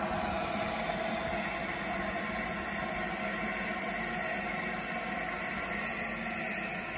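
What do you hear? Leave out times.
LNER A4 Pacific steam locomotive 60007 standing at rest with steam hissing steadily.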